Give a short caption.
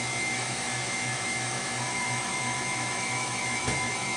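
Electric stand mixer running steadily at high speed, its whisk beating eggs and sugar in a stainless steel bowl, with a steady high whine.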